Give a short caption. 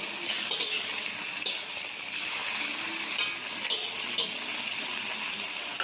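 Baby kailan sizzling in hot oil in a steel wok while being stirred with a metal spatula, a steady frying hiss with the spatula scraping and clicking against the pan now and then.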